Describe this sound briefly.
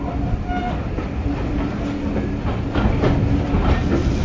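Passenger coach rolling slowly over the track, its wheels clicking over rail joints and pointwork, with a low steady hum that comes and goes.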